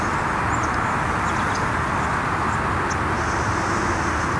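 Steady outdoor background noise, with a few faint high chirps over it.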